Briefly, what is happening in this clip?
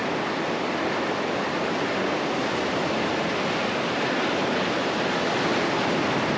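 Surf washing in and foaming close by, with wind on the microphone.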